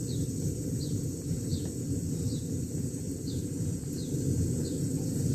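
Small camping stove burning steadily under a steel pot of water, with a short high chirp repeating about every three-quarters of a second.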